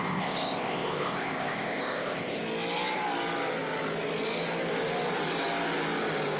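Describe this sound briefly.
A pack of big-block V8 modified race cars running hard around a dirt oval. It is a loud, continuous mass of engine noise, with many pitches rising and falling as cars pass.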